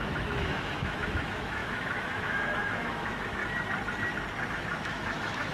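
An engine running steadily, a constant rumbling noise.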